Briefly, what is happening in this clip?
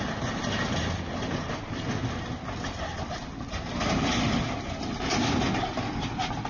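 Voices outdoors over the sound of a pair of bullocks drawing an empty rubber-tyred cart along a dirt road.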